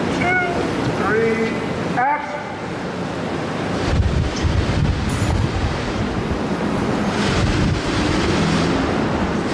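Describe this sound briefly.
Street traffic noise.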